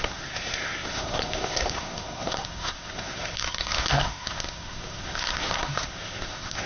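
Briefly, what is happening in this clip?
Scattered rustling and crinkling as Pokémon trading cards and their packaging are handled and sorted.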